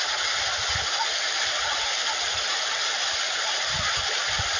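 Shallow stream water rushing steadily over rocks and pouring from bamboo pipes into a stone-walled pool. There are a few soft low thumps about a second in and again around four seconds.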